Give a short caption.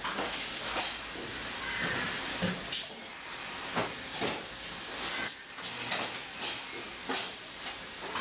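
Automated plastics-processing machine cycling.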